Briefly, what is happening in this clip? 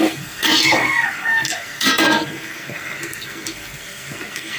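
Metal spatula scraping and knocking against a wok while stir-frying greens, in irregular strokes with short pauses.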